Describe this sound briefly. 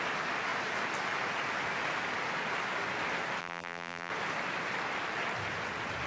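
Opera-house audience applauding steadily, easing off slightly over time.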